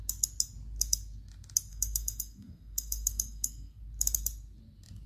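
Daiwa Exist 2000 spinning reel clicking in five short runs of rapid clicks as the spool is handled and turned by hand, the sound of its drag giving line.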